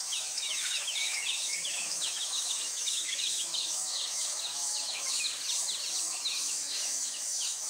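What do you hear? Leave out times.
Outdoor ambience filled with a constant, dense high-pitched chirping.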